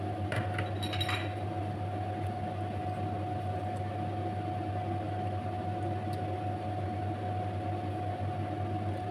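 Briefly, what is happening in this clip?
Metal tongs clinking against a stainless frying pan.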